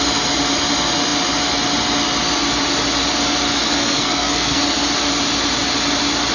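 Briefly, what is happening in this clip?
TIG welding arc on 16-gauge 304 stainless steel, running a fillet bead at about 100 amps with 1/16" 308L filler rod fed in: a steady hiss over a constant electrical hum.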